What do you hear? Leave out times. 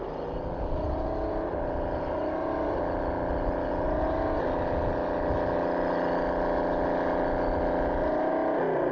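Tamiya Toyota Tundra High-Lift RC truck's electric motor and gearbox whining.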